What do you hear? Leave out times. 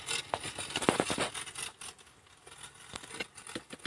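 Jensen #65 toy steam engine with a double-acting slide-valve cylinder, running slowly.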